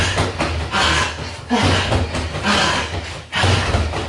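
Jumping round kicks striking a Wavemaster free-standing punch bag: a heavy thud about every two seconds, three in all.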